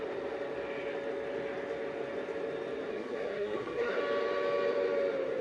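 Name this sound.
model train horn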